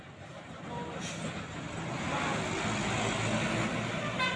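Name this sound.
bus horn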